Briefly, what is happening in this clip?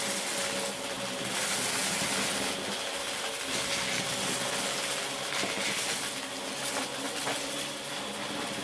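Dyson ball upright vacuum cleaner running with a steady motor hum while sucking up a pile of small hard plastic bits and glitter, with a dense crackling rattle of debris going up the machine that swells and fades as the head passes over the pile.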